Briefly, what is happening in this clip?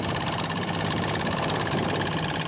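A fishing boat's engine running steadily with a fast, even beat.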